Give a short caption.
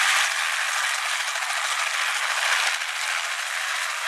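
Small two-bladed Robinson helicopter's main rotor beating in a rapid, rattling chop as it lifts off and flies low past.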